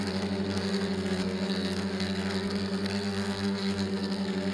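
DJI quadcopter's motors and propellers humming steadily in flight, heard from the microphone on board, with a fast flutter in the hum.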